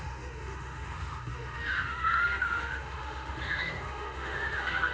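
A car's tyres squealing as it slides through a slalom course, in two long squeals about two seconds in and again near the end, over a steady low rumble.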